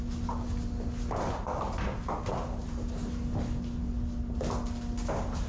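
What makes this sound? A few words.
frozen fish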